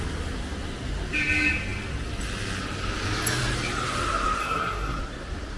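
Car traffic passing through a city intersection, with engine and tyre noise from a car going by close. A short car-horn toot comes about a second in.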